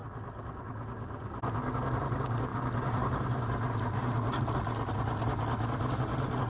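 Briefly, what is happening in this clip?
Boat engine running steadily under way.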